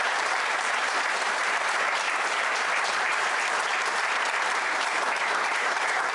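Audience applauding steadily, a dense clapping that holds at an even level throughout.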